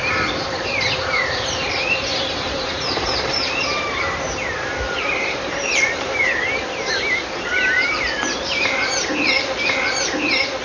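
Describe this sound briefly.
Many birds chirping and calling at once over a steady insect drone.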